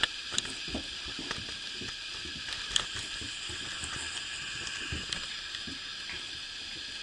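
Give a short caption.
Four-week-old puppies wrestling on carpet: scattered soft taps and scuffles.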